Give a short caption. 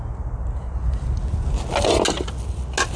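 Steel armour plates (14-gauge tassets) clinking and knocking as they are handled out of their box.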